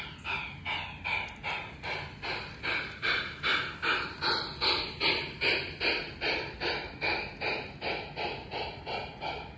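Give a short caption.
G-scale LGB model train running on garden track.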